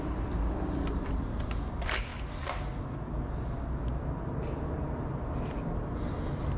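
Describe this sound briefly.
Bug-A-Salt 3.0 salt gun firing.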